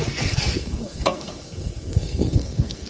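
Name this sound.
wind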